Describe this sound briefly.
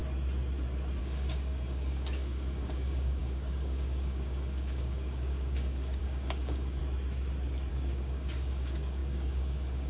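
Gas stove burner running under a pot of simmering stew: a steady low rumble.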